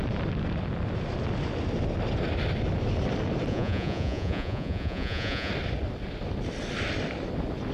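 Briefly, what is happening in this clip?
Wind rushing over a helmet camera's microphone while moving down a snowy slope.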